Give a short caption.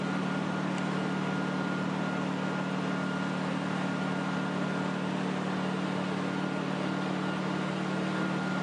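Stationary electric locomotive's cooling blowers and auxiliary machinery running steadily, with a constant high whine.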